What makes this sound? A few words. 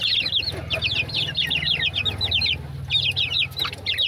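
chicken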